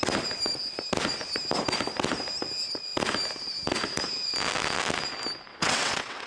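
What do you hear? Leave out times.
Street Fireworks 'Mayhem' 25-shot, 20 mm firework battery: a faint fuse burn.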